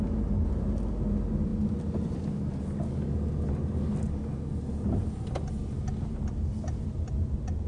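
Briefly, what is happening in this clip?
Peugeot 3008 driving slowly, heard from inside the cabin: a steady low rumble of engine and tyre noise, with the engine note rising and falling gently.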